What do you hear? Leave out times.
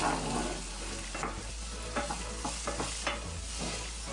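Chopped vegetables sizzling in olive oil in a nonstick sauté pan, stirred with a wooden spoon that scrapes across the pan in repeated strokes. A steady low hum runs underneath.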